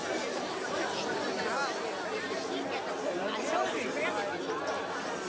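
Crowd of spectators chattering, many voices overlapping at a steady level.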